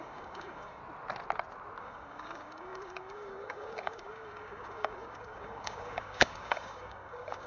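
Bicycle rolling along a dirt single track over leaf litter: steady tyre and trail noise with sharp clicks and knocks as the bike rattles over bumps, the loudest about six seconds in. A faint wavering tone rises slowly from about two seconds in.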